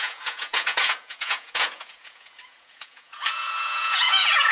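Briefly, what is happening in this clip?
Metal parts clicking and clinking as they are handled.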